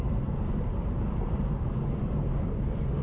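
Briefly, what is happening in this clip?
Steady wind rush over a bike-mounted action camera's microphone, with road and tyre rumble, as a road bike is ridden at race speed.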